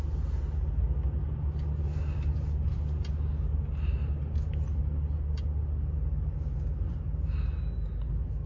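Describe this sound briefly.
Steady low rumble inside the cabin of a Mercedes-Benz S580 rolling slowly in traffic: its engine and road noise, heavily muffled.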